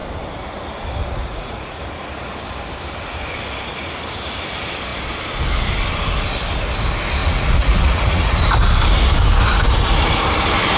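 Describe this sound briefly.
EH500 electric locomotive hauling a container freight train approaches and passes close by, growing steadily louder.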